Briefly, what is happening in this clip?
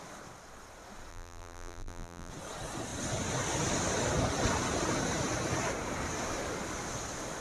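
Sea waves surging in and breaking over large boulders on a rocky shore, swelling and falling in several surges, with wind buffeting the microphone.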